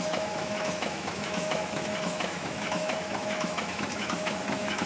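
Solna 132 single-colour sheet-fed offset press running: a steady mechanical clatter of rapid ticks, with a short whine that comes and goes at an even pace.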